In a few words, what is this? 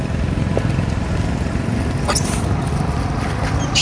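monkey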